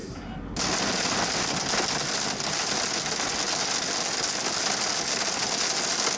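Heavy rain pelting the windshield and body of a storm-chase vehicle, heard from inside as a dense, steady hiss of drops. It cuts in abruptly about half a second in.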